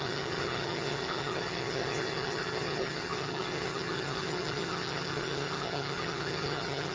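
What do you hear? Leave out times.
Aquarium filter pump running with a steady hum, under a continuous light trickling and bubbling of water.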